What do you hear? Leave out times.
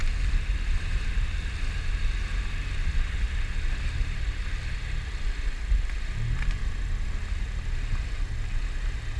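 Boat engine running steadily, a low rumble with a faint hiss above it.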